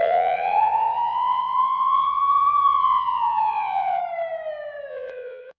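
A single slow siren wail: the pitch rises steadily for about three seconds, then falls for about three seconds and cuts off suddenly near the end.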